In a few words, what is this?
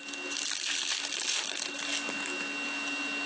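card pack wrapper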